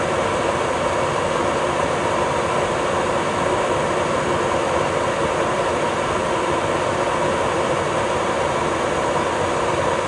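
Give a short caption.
Electric nail drill (e-file) running steadily with a slim cuticle bit, lifting the cuticle from the nail: an unchanging motor whine with several fixed pitches over a hiss.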